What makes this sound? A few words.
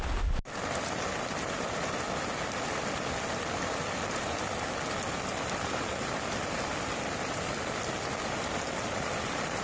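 rain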